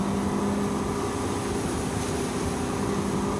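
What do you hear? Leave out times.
Motorboat engine running steadily at speed while towing a water-skier, over the rushing hiss of the wake.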